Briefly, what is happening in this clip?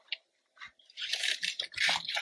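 Fishing tackle being handled in a small boat while a crappie is reeled in.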